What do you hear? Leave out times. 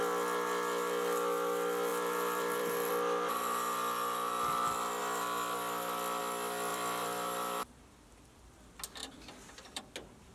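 Ryobi bench grinder running, its wheel grinding down the flange of a steel nut so the nut clears a weld on the shock mount.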